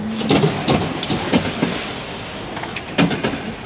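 A few scattered sharp knocks and clicks, irregularly spaced, the loudest a little after three seconds, with a short low hum near the start.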